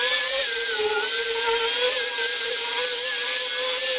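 Handheld electric disc sander running while its sanding disc is worked over a wooden board: a steady motor whine that wavers slightly in pitch, over the high hiss of the abrasive on the wood.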